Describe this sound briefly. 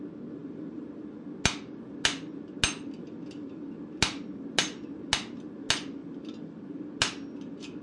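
Hand hammer striking the top die of a guillotine tool on the anvil, forging a 5/16-inch tenon on a hot steel bar.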